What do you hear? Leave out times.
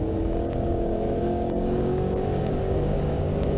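2009 Mustang GT's 4.6-litre V8, heard from inside the cabin while it is driven hard on a race track, with road and tyre noise.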